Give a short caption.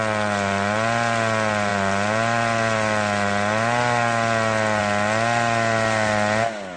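Large two-stroke chainsaw running under load, ripping lengthwise through a big log.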